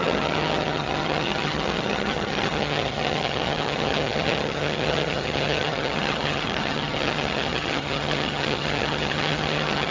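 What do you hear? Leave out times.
Lexus IS300 race car's 3.0-litre inline-six engine running hard at sustained speed, heard from inside the stripped cabin over heavy road and wind noise.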